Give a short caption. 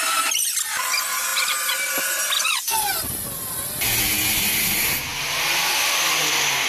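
Handheld angle grinder cutting into the edge of a sheet-metal door, a loud continuous screech with the pitch gliding as the disc bites and eases. The sound changes abruptly several times.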